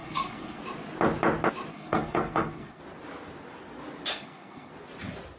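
Knocking on a wooden door: two quick sets of three knocks, less than a second apart.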